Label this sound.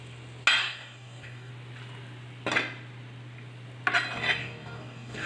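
spatula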